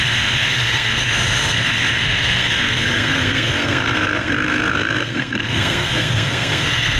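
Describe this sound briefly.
Yamaha WR450F dirt bike's single-cylinder four-stroke engine running under way across sand, mixed with steady wind rush on the helmet-mounted microphone.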